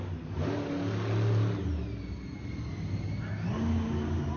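Monster truck's engine revving hard in bursts as it drives the dirt course, with a high whine that drops as the revs fall and climbs again as they pick back up.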